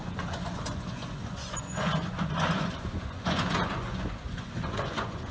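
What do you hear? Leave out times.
Case excavator's diesel engine running steadily while its grapple works through demolition rubble, with several spells of crunching and clattering debris.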